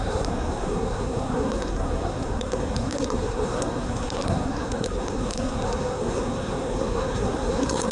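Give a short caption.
Steady buzzing hum of insect wings.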